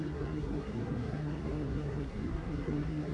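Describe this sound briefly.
A steady low hum made of several constant low tones over a faint even hiss, like an appliance or ventilation fan running.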